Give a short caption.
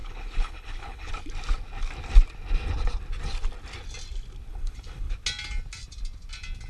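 Lake water splashing and sloshing as a perforated stainless-steel sand scoop is worked through the water and lifted, the water running out through its holes.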